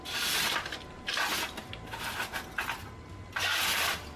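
Parchment paper rustling and crinkling in a series of short bursts, about one a second, as a hand moves and sets down pieces of raw cookie dough on a lined baking sheet.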